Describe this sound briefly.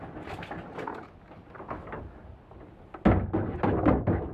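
A push-type drop spreader rattling as it rolls over concrete.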